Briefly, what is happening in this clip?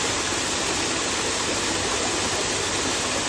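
Waterfall pouring down a rock face: a steady, unbroken rush of falling water.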